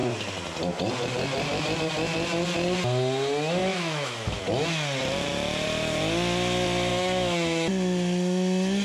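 Echo two-stroke chainsaw engine running, revved up and down several times with the throttle, holding a steady speed for stretches in between.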